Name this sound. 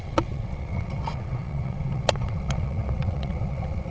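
steam train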